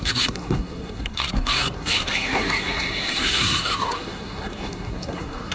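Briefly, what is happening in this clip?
Baitcasting reel being cranked against a hooked fish, over steady wind noise on the microphone.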